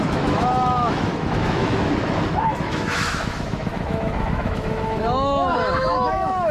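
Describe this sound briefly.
Flute kites (sáo diều) sounding a faint steady hum overhead under heavy wind rumble on the microphone.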